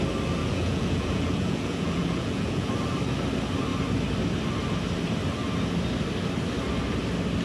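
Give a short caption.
Distant Sumitomo SH350-6 hydraulic excavator's diesel engine running steadily as it works.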